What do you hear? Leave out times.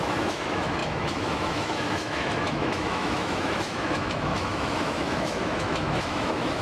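Automatic film sealing and heat-shrink tunnel machine running: a steady mechanical whir from its conveyor and blowers.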